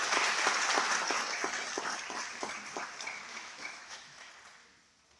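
Audience applauding, loudest at the start and dying away over about five seconds.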